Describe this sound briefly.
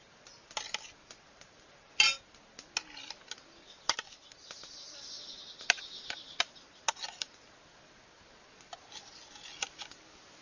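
Metal spoon clinking and scraping against a ceramic plate and bowl while cutting and scooping soft jelly, in scattered sharp clicks with a couple of brief scrapes.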